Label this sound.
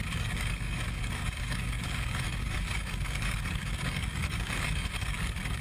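motorcycle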